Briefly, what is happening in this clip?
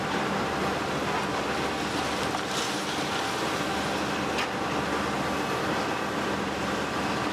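Heavy demolition machinery tearing down a concrete building: a diesel engine running steadily with a hum, over continuous clatter and crunching of broken concrete debris.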